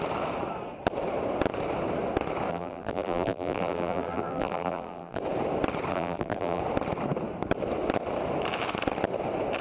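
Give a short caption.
Aerial fireworks going off.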